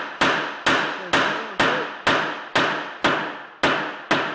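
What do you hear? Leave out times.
Small hand hammer striking a red-hot rivet on a flat-bar steel gate, shaping the rivet head.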